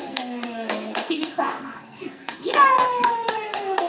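Hands clapping, about three to four claps a second with a short pause in the middle. Over the clapping are two long, drawn-out calls from a voice, each falling in pitch; the second, near the end, is louder.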